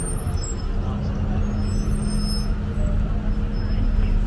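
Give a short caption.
Road traffic on a busy street.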